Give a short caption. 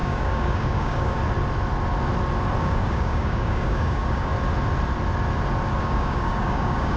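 Honda Rebel 500's parallel-twin engine running at a steady cruise, with heavy wind rush over the microphone. A few steady engine tones sit above a constant low roar.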